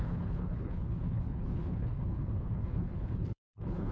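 Steady road and engine noise heard inside a car cabin at highway speed. It cuts out completely for a split second about three and a half seconds in, then resumes.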